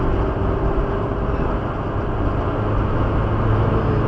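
Car engine and tyre noise heard from inside the cabin while driving on the open road and picking up speed, from about 83 to 97 km/h. A steady low engine hum sits under the road roar.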